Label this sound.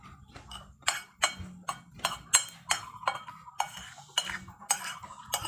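cutlery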